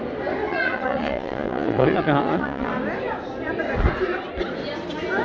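Indistinct chatter of several people's voices, with a brief low thump about three and a half seconds in.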